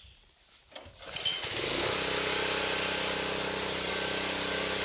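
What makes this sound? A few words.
sawmill engine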